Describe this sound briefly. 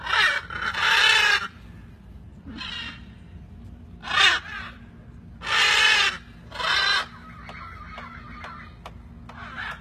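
Blue-and-yellow macaws squawking.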